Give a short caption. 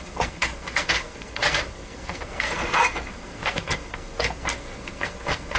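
Handling noise from a partly disassembled Sony micro hi-fi unit being turned on the workbench: a string of irregular clicks and knocks of metal and plastic parts.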